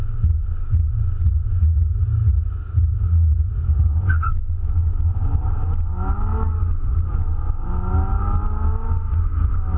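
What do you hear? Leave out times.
Nissan 370Z's 3.7-litre V6 running through its stock exhaust while driving, under a heavy low rumble of wind and road noise on an exterior-mounted camera.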